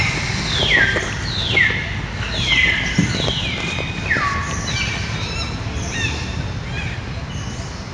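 A series of about eight high animal calls, roughly one a second. Each slides down and levels off, and the calls grow fainter and lower in pitch as they go on.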